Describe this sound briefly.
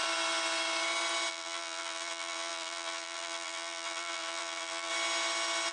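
Steady mechanical whine from the seine boat's machinery as the net is hauled aboard.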